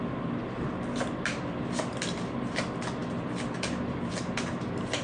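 Tarot cards being shuffled by hand: a run of soft, irregular clicks and flicks as the cards slide against each other.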